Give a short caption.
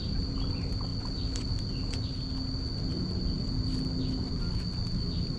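A steady, high-pitched insect trill holding one pitch throughout, with scattered short clicks and faint chirps beneath it.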